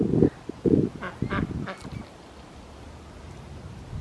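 Domestic ducks giving a few short quacks between about one and two seconds in, after a brief low rumble at the start.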